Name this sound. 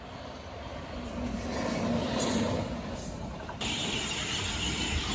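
train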